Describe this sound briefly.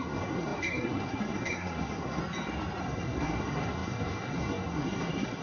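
Metra bilevel commuter train rolling past close by, its wheels clattering over the rail joints.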